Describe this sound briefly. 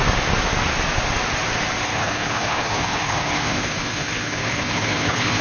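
CKE 18-inch, 185-watt exhaust fan running: a steady motor hum with a rushing of air.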